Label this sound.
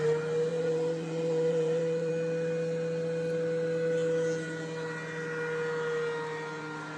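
thickness planer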